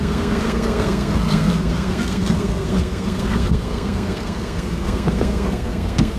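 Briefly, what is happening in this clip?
Honeybee colony buzzing steadily around exposed comb in a ceiling cavity, close to the microphone, with occasional knocks and crackles as the comb is handled.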